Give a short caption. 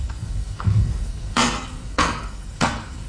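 Light clicks and taps of a disc and seal being pressed into place on a Walterscheid K64 cam-switch clutch housing.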